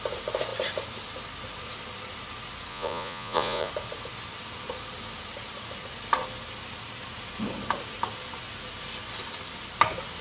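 Spatula scraping and clinking against a wok as small pieces of fried tempe are scooped out of hot oil, a handful of separate strokes with the last near the end the loudest. Oil sizzles steadily underneath.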